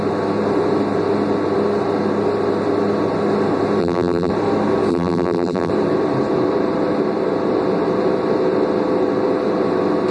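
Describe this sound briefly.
Doosan CNG engine and drivetrain of a 2001 New Flyer C40LF transit bus, heard from inside the passenger cabin while riding.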